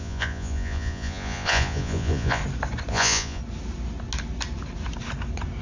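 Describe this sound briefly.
Allen wrench working the stock screws out of a Savage Axis rifle: scattered small metallic clicks and handling sounds.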